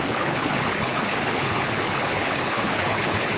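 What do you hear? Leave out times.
Flowing stream water rushing steadily, an even hiss with no breaks or changes.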